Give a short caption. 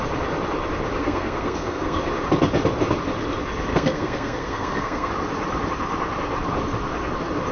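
Passenger train running along the track.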